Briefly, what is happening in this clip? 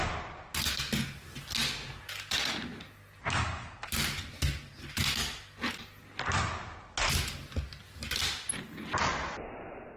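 A handboard worked by hand on a wooden laminate floor and a wooden block.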